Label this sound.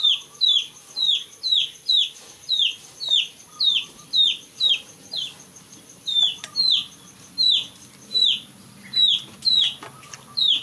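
chick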